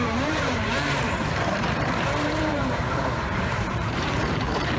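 Pro Boat Recoil radio-controlled speedboats running fast on the water: the whine of their brushless electric motors wavers up and down in pitch over a steady hiss of spray.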